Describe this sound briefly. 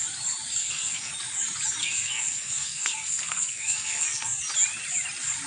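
Outdoor ambience of many small birds chirping in a dense, steady chorus of short repeated calls.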